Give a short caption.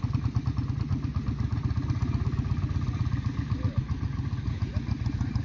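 Lanz Bulldog tractor's single-cylinder two-stroke hot-bulb engine pulling a plough under load, firing in a fast, even beat of exhaust pops.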